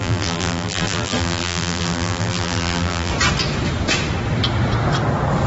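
Light, uneven metal clicks and taps, a dozen or so, from a dial indicator and its stand being handled and set on the deck of an engine block.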